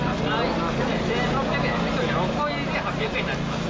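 Crowd chatter from many people over a steady low motor hum.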